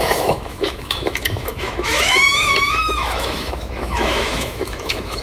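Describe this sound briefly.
Someone eating noodle soup: a metal spoon and chopsticks clink and scrape in a ceramic bowl in short scattered clicks, with chewing between.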